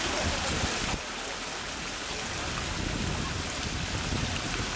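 Outdoor ambience: a steady hiss with gusty wind rumble on the microphone, the hiss dropping suddenly about a second in.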